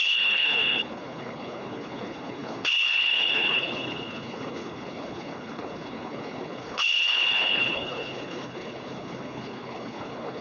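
Metal baseball bat hitting a ball three times, a few seconds apart, each hit a sharp ping that rings on for about a second. A steady background noise runs underneath.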